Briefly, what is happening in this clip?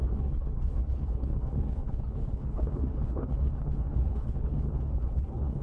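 Jeep Wrangler TJ driving, heard from inside the cabin: a loud, steady low rumble of engine and road noise.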